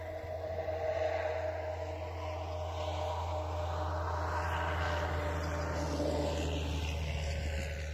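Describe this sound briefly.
A vehicle engine passing by.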